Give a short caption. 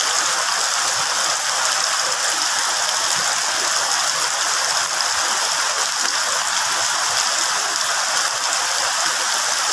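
Heavy rain falling steadily on leaves and banana plants, an even dense hiss.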